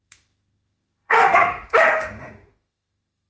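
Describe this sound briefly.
Siberian husky barking at a lighter held out to it: three bursts of short, sharp barks, about ten in all.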